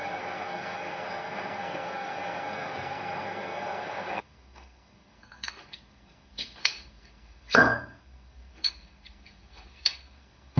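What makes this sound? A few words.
metal lathe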